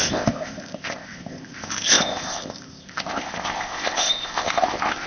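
A hooked carp thrashing at the surface in shallow water at the bank, splashing three times about two seconds apart, with smaller splashes after the last.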